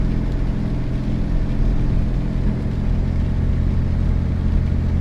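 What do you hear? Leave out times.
Steady low drone of a car's engine and road noise heard from inside the cabin.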